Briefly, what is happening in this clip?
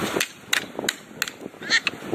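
Felling wedges being hammered into the back cut of a large tree: sharp, cracking blows.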